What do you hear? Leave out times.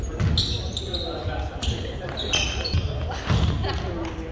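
Indoor volleyball play in an echoing gym: the ball being hit and landing in sharp smacks, with players and spectators calling out.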